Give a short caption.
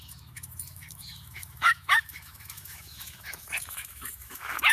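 Small dogs barking in short, sharp yaps while chasing each other in play.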